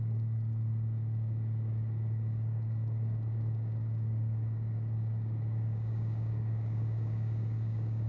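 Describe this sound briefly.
Light aircraft's engine and two-bladed propeller running steadily in level flight: a constant low drone.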